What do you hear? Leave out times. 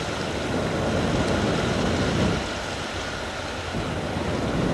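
Breath blown hard onto smouldering wood shavings to fan them into flame.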